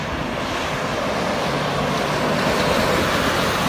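Steady rush of highway traffic passing close by, with a truck's engine hum growing louder near the end.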